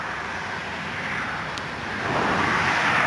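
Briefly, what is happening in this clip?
Road traffic noise: a car passing close by.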